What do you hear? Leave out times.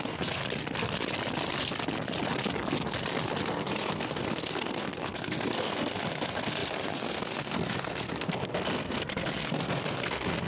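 Steady wind rushing over the microphone, mixed with the running noise of a vehicle underway.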